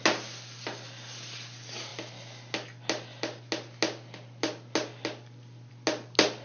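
Small metal spoon tapping and scraping on a plastic high-chair tray: a string of sharp clicks, about three a second from the middle on, with a quicker flurry near the end, over a steady low hum.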